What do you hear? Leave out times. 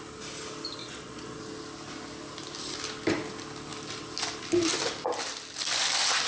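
Plastic-gloved hand tossing and squeezing gulfweed and radish strips in a stainless steel bowl, mixing a seasoned seaweed salad: a crinkling rustle in two spells.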